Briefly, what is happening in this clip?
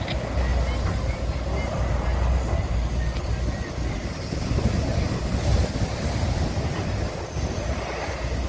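Surf breaking and wind on the microphone.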